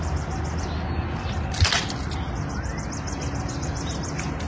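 Outdoor ambience: a low steady rumble with a fast, high chirping repeating in the background. Two sharp clicks close together about two seconds in are the loudest sounds.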